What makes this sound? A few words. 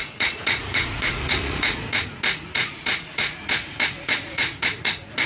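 hammer on anvil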